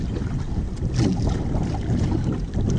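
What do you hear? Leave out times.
Wind buffeting the microphone and choppy sea water slapping against the hull of a small outrigger boat, an even rushing noise broken by irregular splashes and knocks.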